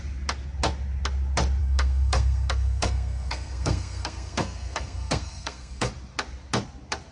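A plastic disposable lighter scraped back and forth against the painted car body in a scratch test of the paint coating. It gives an even run of sharp clicks, about three a second, over a low rumble of wind on the microphone.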